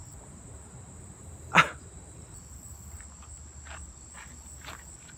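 Crickets trilling steadily on one high note. About two seconds in comes a single sharp scuff, and a few fainter footsteps on a gravel path follow later.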